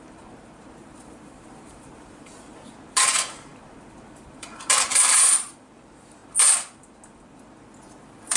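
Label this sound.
coins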